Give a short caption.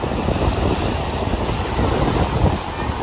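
Small waves breaking and washing onto a pebble beach, with wind buffeting the microphone in a steady low rumble.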